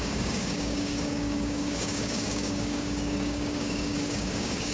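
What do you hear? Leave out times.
Hong Kong public light bus (minibus) driving through a road tunnel at about 50 km/h, heard from inside the cabin.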